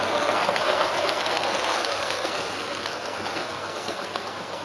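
Model train running slowly along the layout's track: a steady, noisy running sound of wheels on rail and motor that gradually grows quieter.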